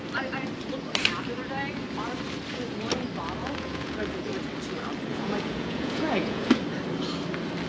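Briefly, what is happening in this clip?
City street ambience: a steady hiss of traffic on wet pavement that slowly grows louder.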